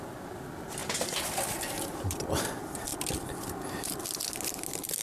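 A short low hum about two seconds in, then a quick run of crackling, rustling clicks in the last second and a half, like something being handled or crunched close to the microphone.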